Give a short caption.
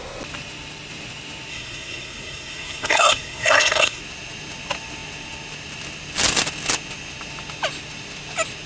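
Two short warbling calls from poultry, typical of a turkey gobbling, with faint chirps after them, amid brief crinkling and tearing of a paper candle wrapper being peeled off.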